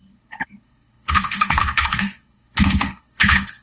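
Computer keyboard typing: a quick run of keystrokes about a second in, then two short bursts of keys.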